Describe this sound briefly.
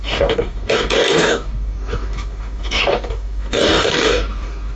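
A stainless-steel bowl knocked and scraped on a wooden floor in a string of short, irregular bursts.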